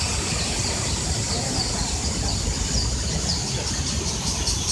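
Outdoor ambience under trees: a steady low rumble with faint high bird chirps. Near the end an insect starts a rapid pulsing call, about five pulses a second.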